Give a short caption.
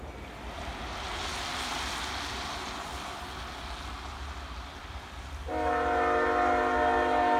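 Freight locomotive's multi-note air horn sounding.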